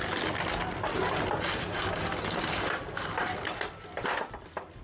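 Clear plastic wrapping crinkling and crackling as it is handled around a boxed printing calculator, with many sharp crackles. Busy for the first three seconds, then sparser, scattered crackles.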